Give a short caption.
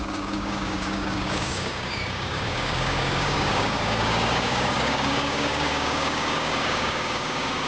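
Heavy cab-over truck engine running steadily.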